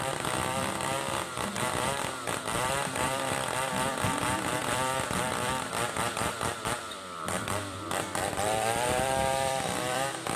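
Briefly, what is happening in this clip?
Stihl 070 two-stroke chainsaw cutting into a large log, its engine pitch rising and falling again and again as it works in the cut.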